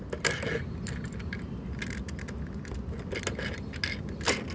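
Plastic Lego bricks and plates clicking and clattering as they are lifted off the model and set down, a scattering of short sharp clicks over a low steady rumble.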